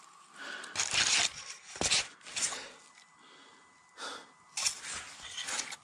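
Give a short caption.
A crashed mountain biker's irregular gasping and panting breaths, winded after landing hard on his chest, with dry leaves and twigs rustling as he moves in the brush.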